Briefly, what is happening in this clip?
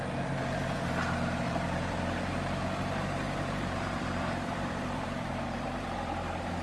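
Engine of a caged off-road 4x4 ute running at low revs as it crawls slowly over rock steps.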